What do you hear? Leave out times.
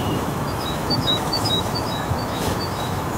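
Woodland ambience.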